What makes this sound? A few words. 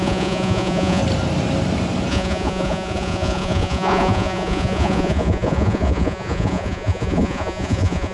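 excavator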